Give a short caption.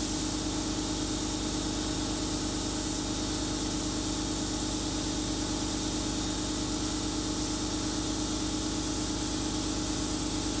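Glass bead blast cabinet in use: steady hiss of compressed air and glass beads from the blast gun, over the drone of the cabinet's dust-collector vacuum.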